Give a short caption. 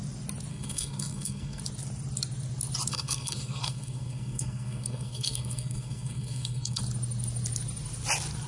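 Wood fire crackling with scattered sharp pops and clicks over a steady low hum.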